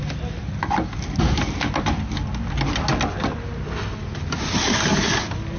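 Several sharp clicks and knocks in the first half, then a short rustling hiss about four and a half seconds in, over a low steady hum.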